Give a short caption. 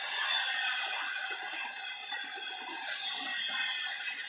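Double-stack container well cars of a freight train rolling past at track speed.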